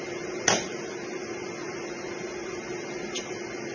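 Steady fan noise with a low hum, and a sharp click about half a second in and a fainter one near the end as parts inside an open Dell PowerEdge server are handled.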